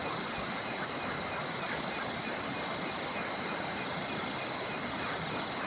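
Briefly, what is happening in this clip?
Steady rain falling on a tarp stretched over a tent.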